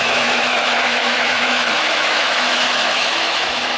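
Lionel toy train with a steam locomotive running around its three-rail track: a steady whirring rumble of the electric motor and wheels on the rails, a little louder in the middle.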